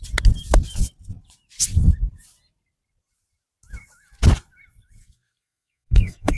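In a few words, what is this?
hand slaps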